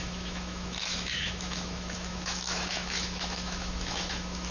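A 2014 Panini Contenders football foil card pack being torn open at its crimped seam and its wrapper crinkled. The sound comes as a few short, faint rustling bursts, the loudest about a second in and again around two and a half seconds in.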